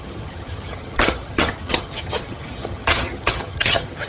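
A deck of tarot cards being shuffled by hand. It comes as a string of sharp, papery card snaps at uneven intervals, beginning about a second in.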